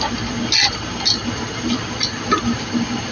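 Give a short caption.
Scattered light metallic clicks and taps of a hand tool working the mounting bolts of a GY6 scooter engine's cam chain tensioner, at irregular intervals over a faint steady hiss.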